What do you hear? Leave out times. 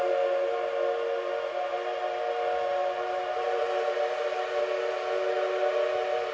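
Steam whistle of the JNR C58 class steam locomotive C58 363, blowing one long unbroken blast of several notes sounding together as the train departs. It holds steady and loud.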